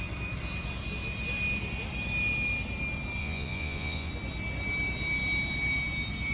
Sunday at the aviation meeting - This is the sound of two Jet planes' engines starting and passing in front of the crowd before take-off. Ambiance from the crowd and speaker can also be heard.
12 June, 16:30